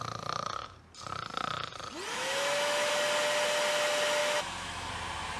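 Two snores, then a vacuum cleaner motor spinning up to a steady whine with a rush of air. Near the end it cuts to a low, steady engine rumble.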